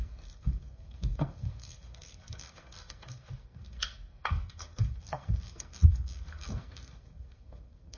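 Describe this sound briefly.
Hand ratchet and socket running down the valve cover bolts on a GM 2.4 Ecotec engine: irregular metal clicks and clinks of the ratchet and tools, with dull knocks.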